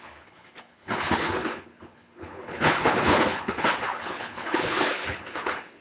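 Rustling and rummaging of someone searching through spare parts, in a short bout about half a second in and a longer one from about two seconds in until near the end.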